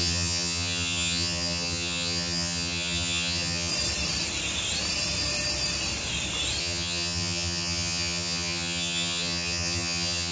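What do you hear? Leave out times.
Small electric motors and twin coaxial rotors of a toy RC helicopter whirring in flight.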